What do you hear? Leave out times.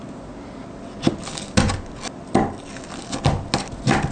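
Chef's knife chopping green onion and Cheongyang chili peppers on a wooden cutting board.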